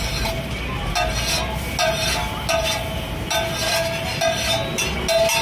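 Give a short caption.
Metal spatula scraping across a large flat steel griddle (tawa), gathering up scrambled egg.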